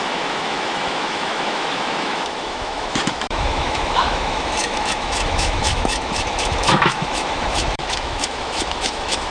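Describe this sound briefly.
A shallow river running steadily over stones, a continuous rushing noise.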